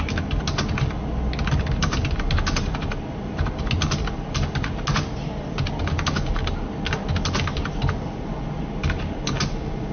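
Typing on a computer keyboard: quick key clicks in irregular bursts, which stop shortly before the end.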